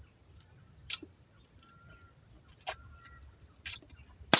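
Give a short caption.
Steady, high-pitched drone of insects such as crickets.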